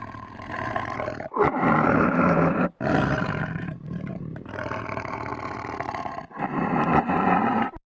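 Tiger roaring repeatedly in a string of rough roars with short breaks between them, cutting off suddenly near the end.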